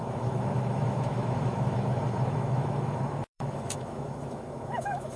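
A steady low mechanical hum like an idling engine, broken by a brief cut about three and a half seconds in. Near the end a cat meows and there are a few sharp clicks.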